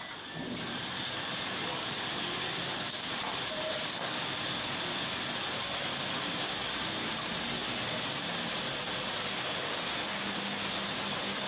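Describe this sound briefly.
Boondi (drops of gram-flour batter) frying in hot oil in a pan.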